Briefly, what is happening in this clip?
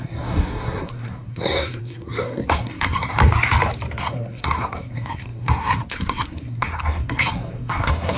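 Close-up chewing and mouth smacking of instant bowl noodles, with irregular wet clicks throughout, alongside a metal utensil scraping in a disposable noodle bowl.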